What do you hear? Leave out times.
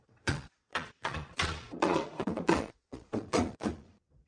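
Hard plastic storage bins and toiletry bottles being moved and set down inside a cabinet: irregular clunks and knocks of plastic on plastic, with short scrapes and rustles between them.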